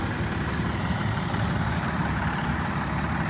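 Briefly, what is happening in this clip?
Diesel engines of two farm tractors, a Massey Ferguson and a John Deere, running steadily at close range, with an even low chugging throughout.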